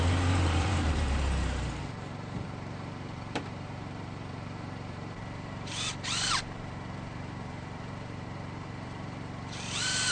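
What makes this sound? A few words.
cordless drill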